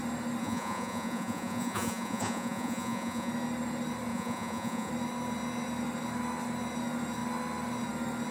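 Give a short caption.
Ankarsrum stand mixer's motor running steadily at its lowest speed, kneading bread dough with the dough hook, an even mechanical hum. A few sharp clicks stand out.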